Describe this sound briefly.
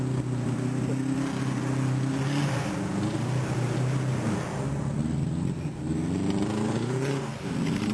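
Rallycross car engine revving up and dropping back again and again as the car accelerates and lifts, over a steady low hum.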